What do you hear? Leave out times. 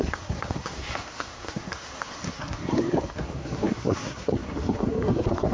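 Ponies' hooves clip-clopping on concrete at a walk: a string of irregular knocks as they are led along.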